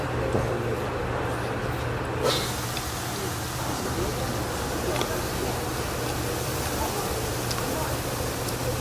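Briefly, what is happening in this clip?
Eating at a table: chewing and scattered light clicks of metal chopsticks against dishes, over a steady low hum of room noise.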